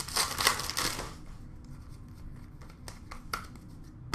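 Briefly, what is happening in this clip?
Hockey trading-card pack wrappers being torn open and crinkled, with cards shuffled in hand.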